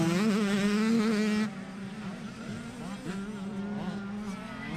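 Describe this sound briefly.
Several 50cc motocross bike engines revving, their pitches rising and falling over one another.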